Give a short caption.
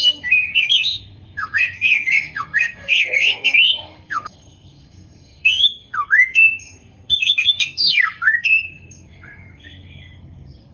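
Oriental magpie-robin singing.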